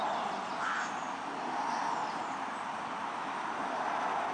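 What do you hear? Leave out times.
Road traffic going by, a steady rush of tyre and engine noise that swells and fades several times as vehicles pass.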